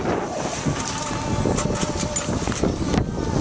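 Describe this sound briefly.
Wind buffeting the microphone in gusts over the rush and splash of waves against a sailboat's hull, with faint voices at times.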